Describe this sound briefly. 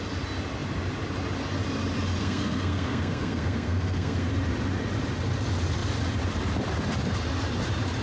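Double-stack intermodal well cars rolling past on the main line.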